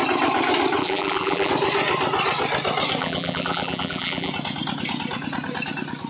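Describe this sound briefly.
A small miniature model engine running steadily with a fast, even chugging rhythm.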